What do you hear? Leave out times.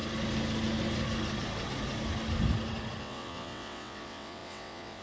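Ford Transit van's diesel engine idling steadily, its hum fading and returning.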